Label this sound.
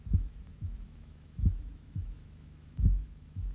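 soundtrack beat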